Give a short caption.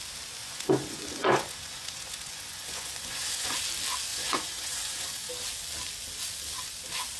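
Onions and spices sizzling in a hot stainless-steel wok, stirred with a silicone spatula in a steady run of scrapes.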